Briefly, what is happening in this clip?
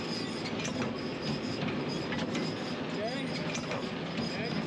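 John Deere L340 large square baler running under tractor PTO power, a loud, steady clatter of moving parts with many small clicks and a thin high whine. Its feeding system is set to one-to-one, so the feeder fork is cycling and unlatching on each stroke.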